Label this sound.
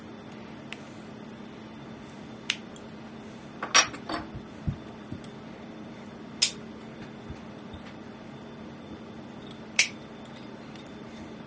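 metal clinks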